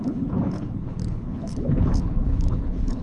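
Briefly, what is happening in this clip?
Wind buffeting the microphone and water lapping against a small boat.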